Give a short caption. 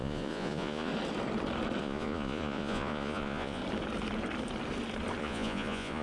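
Mountain bike rolling along a dirt trail: steady tyre and wind noise on the microphone, with scattered clicks and rattles from the bike.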